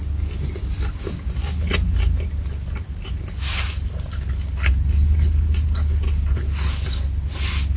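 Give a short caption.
A man biting into and chewing a crispy fried chicken sandwich, with irregular crunchy chewing sounds. A low steady hum runs underneath.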